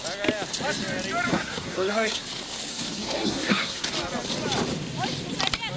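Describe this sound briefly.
Several people's voices talking and calling out over an outdoor background noise.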